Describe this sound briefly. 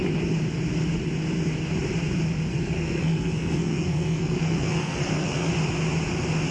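Yamaha VX WaveRunner personal watercraft running at cruising speed: a steady engine hum with a higher jet-pump tone over water rushing past the hull.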